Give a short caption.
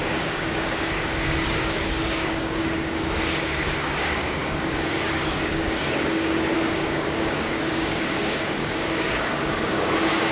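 Boeing 777-300's twin turbofan engines running at taxi power as the airliner taxis: a steady rush with a held, even hum.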